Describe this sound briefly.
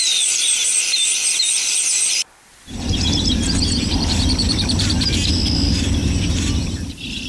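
Natural outdoor ambience.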